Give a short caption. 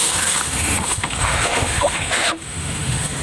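Water splashing and sloshing as a PVC-pipe eel trap is handled in shallow marsh water beside a bucket of eels, with a few abrupt breaks.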